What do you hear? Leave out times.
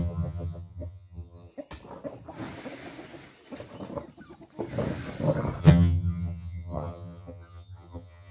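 Chickens clucking, with heavy thuds as oil palm fruit bunches are thrown into the steel bed of a dump truck.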